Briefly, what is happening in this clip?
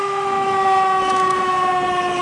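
Siren of a fire department water rescue truck: one steady tone with several overtones, sliding slowly down in pitch.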